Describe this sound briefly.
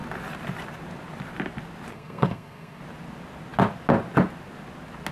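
Fingers pressing and poking slime in plastic tubs, giving a series of sharp, squishy clicks and pops.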